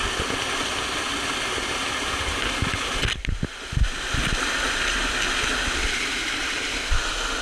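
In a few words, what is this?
waterfall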